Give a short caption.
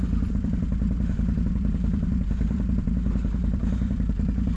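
ATV engine running at low revs with a steady drone.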